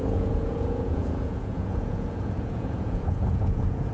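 Car engine and exhaust droning at cruising speed over a low rumble of tyres on the road, heard from inside the cabin.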